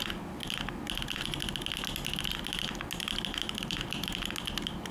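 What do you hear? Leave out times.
Continuous fast typing on a Neo65 mechanical keyboard with hand-lubed Bsun Aniya switches, a carbon-fibre plate, mid foam in the case and GMK Grand Prix keycaps: a dense, rapid run of keystroke clacks.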